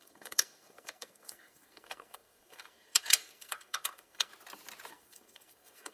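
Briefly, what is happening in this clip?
Plastic wiring-harness clips and connectors being pressed and snapped into place by hand, with rustling of the wiring between them. The clicks are light and irregular.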